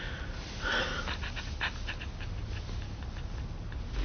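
A person crying: shaky, breathy sobbing, with a louder gasping sob about a second in.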